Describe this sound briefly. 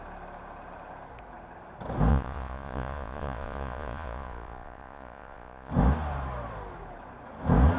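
Mini One's 1.6-litre naturally aspirated four-cylinder petrol engine idling.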